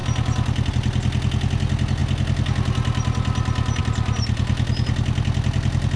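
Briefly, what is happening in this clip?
Zen-Noh ZB6000 compact tractor's diesel engine running steadily.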